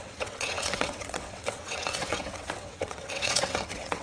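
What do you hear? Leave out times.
Cardboard automaton's mechanism in motion: cardboard parts scraping, rubbing and clicking irregularly as the paddler figure and kayak move.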